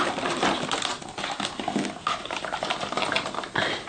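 Irregular small clicks, taps and light rustles of cardboard advent-calendar drawers and a small cosmetic product being handled and pulled out.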